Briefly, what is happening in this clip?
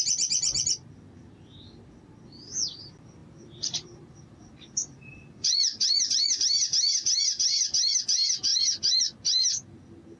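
Male olive-backed sunbird singing.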